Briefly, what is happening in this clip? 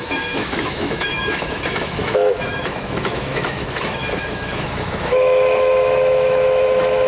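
Essex Terminal 9 steam locomotive approaching and passing, its running sound growing louder. Its steam whistle sounds two long blasts.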